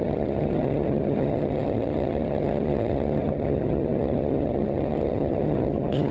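Wind from paraglider flight buffeting the camera's microphone: a loud, steady rushing of airflow.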